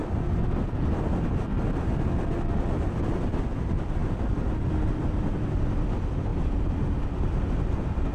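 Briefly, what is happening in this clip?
2020 Yamaha YZF-R6's inline-four engine holding a steady high note while riding at speed, its pitch sinking slightly over time, under heavy wind rush on the microphone.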